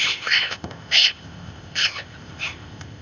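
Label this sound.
parakeet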